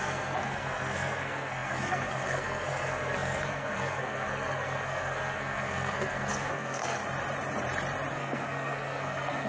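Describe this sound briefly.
Heavy diesel engine idling steadily with an even low throb.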